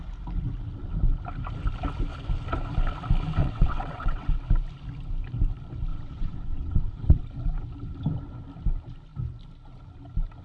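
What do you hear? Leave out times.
Water rushing and splashing along the hulls of a Hobie Tandem Island sailing kayak under sail, with wind gusting on the microphone.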